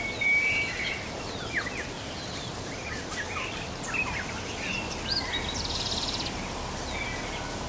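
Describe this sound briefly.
Birds chirping and calling over a steady rushing background.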